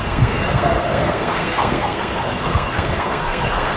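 Steady electric hum of a stall fan, with faint rubbing of a hand over a horse's coat and a few soft low thumps near the start.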